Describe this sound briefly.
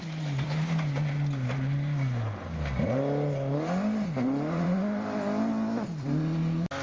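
Historic rally cars, among them a Mk2 Ford Escort, driven hard one after another on a gravel stage. The engine notes rise and fall again and again as the drivers change gear and lift for the bends.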